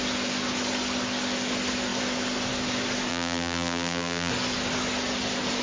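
Small aquarium water pump humming steadily, with a constant hiss of water flowing.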